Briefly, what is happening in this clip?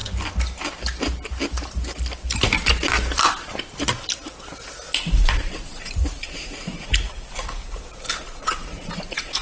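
Close-miked chewing and biting of braised chicken and noodles in truffle cream sauce, with a few crunchy bites among the soft mouth sounds.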